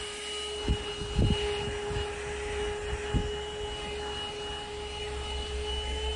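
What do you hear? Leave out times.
Corded car vacuum cleaner, powered from the running car, motor running steadily with a constant whine.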